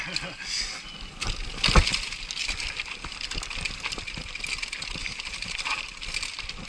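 Trek Superfly mountain bike riding down a dirt forest trail: steady tyre noise on the loose ground with frequent rattles and knocks from the bike over bumps, the loudest knock about one and a half seconds in.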